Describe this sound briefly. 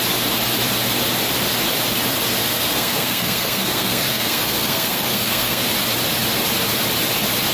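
Steady rushing hiss of running aquarium water circulation, water draining through the overflows and pumps turning it over, with a faint low hum underneath.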